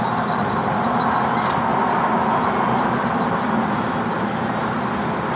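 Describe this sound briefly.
Road noise heard inside a moving car's cabin.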